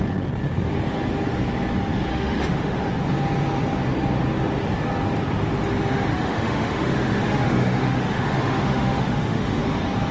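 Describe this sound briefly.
Steady roadside traffic noise from passing vehicles.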